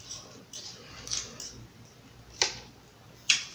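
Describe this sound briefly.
Eating sounds: chewing rice, with wet mouth clicks and a plastic fork scooping on an electric griddle. A few sharp clicks stand out.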